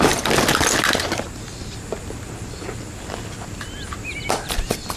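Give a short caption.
Dry wood cracking.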